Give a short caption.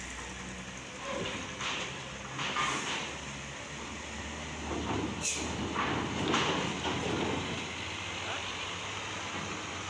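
Scania K410 IB coach's diesel engine running as the bus rolls off a ferry's steel ramp.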